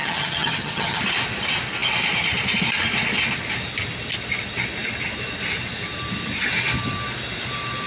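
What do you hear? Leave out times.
Construction-site machinery working.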